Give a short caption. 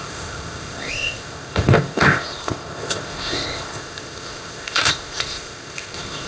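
Volkswagen Touareg rear door being worked: the chrome inside handle pulled and the door latch and panel giving a string of sharp clacks and several heavy thunks, about ten in all, spread out with pauses between.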